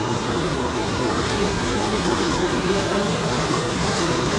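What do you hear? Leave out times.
Diesel harvest machinery, a combine and farm tractors, running steadily with a constant engine hum. The sound changes abruptly several times where separate clips are cut together.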